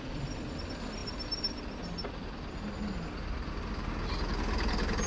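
Steady rumbling wind and rolling noise from a mountain-bike ride, growing louder near the end.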